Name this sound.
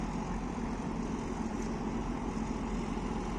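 diesel locomotive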